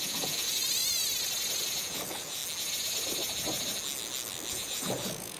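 Wind rushing over the microphone and choppy water slapping against the boat, with a swirling surge about half a second in and a few short, low knocks or grunts in the second half.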